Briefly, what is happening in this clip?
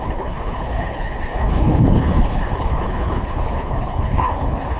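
Wind rumble on a bicycle-mounted action camera's microphone while riding.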